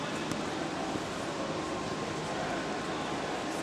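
Steady background din of a large indoor hall: many distant voices blurred together with a continuous hum, without clear words or sharp knocks.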